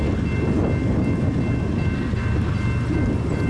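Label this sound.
crossing bell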